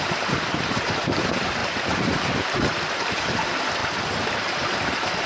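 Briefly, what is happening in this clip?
Steady rushing of flowing stream water.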